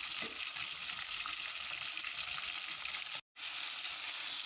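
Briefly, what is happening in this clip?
Mackerel pieces sizzling steadily as they fry in hot oil in a pan, with light taps and scrapes of a wooden spatula turning them.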